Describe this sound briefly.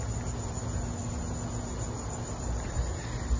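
Insects chirping in a steady, high-pitched chorus, with a faint low rumble underneath.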